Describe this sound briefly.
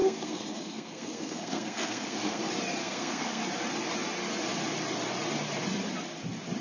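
Hand-cranked coconut grater: a spiked drum in a wooden box turned by a crank, shredding a chunk of coconut flesh pressed against it, with a steady scraping grind. The grind dips briefly.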